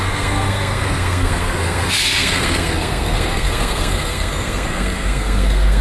Shenghou St., Yilan City - Walking in the street
Walking in the street, Traffic Sound, Hot weather
Sony PCM D50+ Soundman OKM II
Yilan County, Taiwan, 5 July 2014, 10:01